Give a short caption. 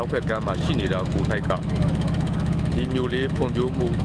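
A man talking in Burmese over the steady, low drone of a motorboat's engine.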